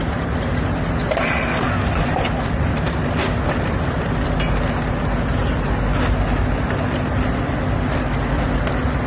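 Steady low machine hum, with a cluster of sharp clicks and knocks about one to two seconds in, and a few fainter ticks later, from plastic strapping and a handheld strapping tool being worked around a compressed rag bale.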